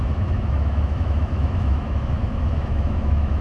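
Steady low road rumble of a vehicle driving at highway speed, heard from inside the cabin: tyre and engine noise with no change in pace.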